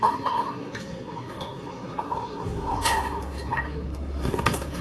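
Metal measuring cups clinking and knocking as they are picked up and handled, a few scattered light clinks with a quicker cluster near the end. A low steady hum starts about halfway through.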